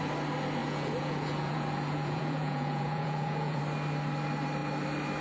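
Steady hum and hiss of the International Space Station's cabin ventilation fans and equipment, with a constant low hum and a few faint steady tones. Near the end the low hum drops out and the hiss shifts higher, as the noise of one module gives way to the next.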